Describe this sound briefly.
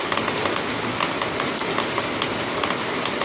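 Heavy rain falling steadily, with frequent sharp, irregular ticks of single drops striking close by.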